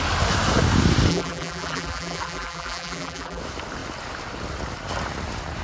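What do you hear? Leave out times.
Off-road 4x4 driving.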